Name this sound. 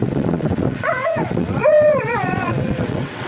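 dog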